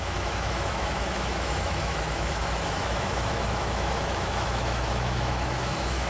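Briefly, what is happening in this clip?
Heavy vehicle engines running in slow highway traffic.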